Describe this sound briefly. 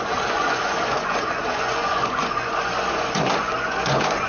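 iRobot Create robot's drive motors whirring steadily as it drives over carpet, with a few sharp clicks.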